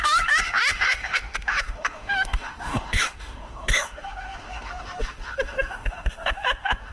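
A loud, high-pitched scream of fright from the person jumped out at, then a man's hard, bursting laughter that goes on in short gasps to the end.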